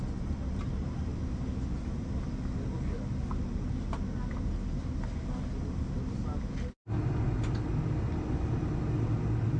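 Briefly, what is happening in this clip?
Cabin noise of a Boeing 747-400 taxiing: a steady engine hum carried through the fuselage.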